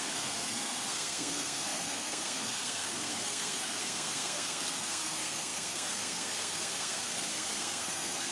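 Steady rushing of a small waterfall pouring into a pool.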